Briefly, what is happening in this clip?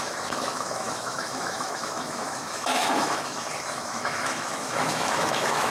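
Tamarind water being poured into simmering chicken curry gravy in a steel pot and stirred in with a spatula, faint liquid sloshing and scraping.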